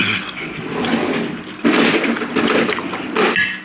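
Metal spoon and fork scraping and tapping on a ceramic dinner plate, with a sharp ringing clink near the end.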